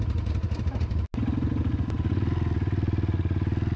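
ATV engine running with a steady pulsing exhaust note. The sound cuts out for an instant about a second in, then the engine runs on steadily as the quad rides along.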